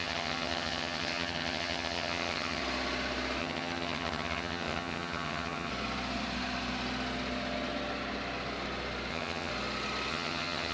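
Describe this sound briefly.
Lada Niva's four-cylinder carburetted engine idling steadily.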